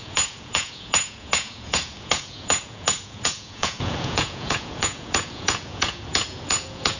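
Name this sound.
hammer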